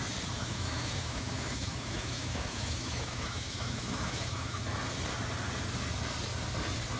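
BurnTables CNC plasma table torch cutting steel sheet: the steady, loud hiss of the plasma arc and cutting air, over a low steady hum.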